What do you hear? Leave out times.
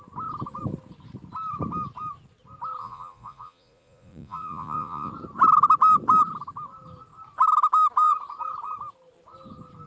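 Zebra dove (perkutut) cooing: repeated phrases of rapid, rolling coo notes, one after another with short pauses between.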